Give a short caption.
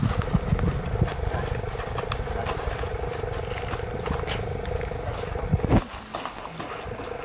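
Indistinct voices of children and onlookers at an outdoor game, over a steady hum that breaks off a few times.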